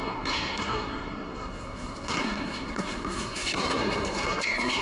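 Tennis ball being struck by rackets and bouncing during a doubles rally on an indoor hard court, several sharp hits echoing in the large hall; the loudest hit comes nearly four seconds in.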